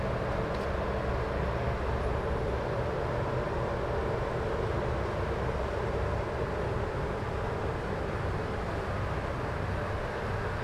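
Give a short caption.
Steady low engine drone mixed with the general noise of harbourside city traffic.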